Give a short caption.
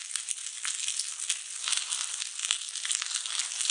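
Wagyu steaks sizzling on a cast-iron griddle over a wood fire: a steady crackling hiss with many fine irregular pops.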